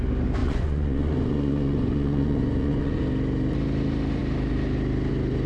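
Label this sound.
motorcycle engine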